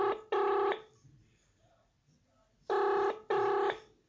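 Telephone ringing tone in the double-ring pattern: two short rings, then two more about three seconds later, each ring a steady buzzy tone.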